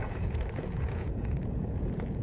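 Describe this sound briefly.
Wind buffeting the microphone while the nylon fabric of a paraglider canopy crackles and rustles, over a faint low steady hum.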